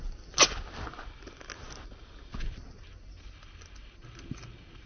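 Footsteps on a dirt and gravel lane, slowing to a few soft scuffs, with one sharp crack about half a second in.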